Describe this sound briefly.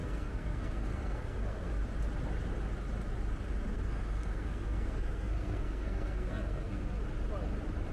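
City square ambience: a steady low rumble of traffic with indistinct voices of passers-by.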